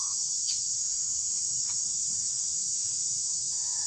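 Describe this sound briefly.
Steady high-pitched drone of a forest insect chorus.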